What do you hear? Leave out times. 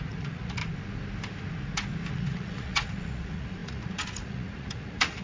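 Metal wire spiral coil being fitted into a vending machine tray slot: a handful of separate sharp clicks as the coil knocks against the plastic tray and its holder, over a steady low machine hum.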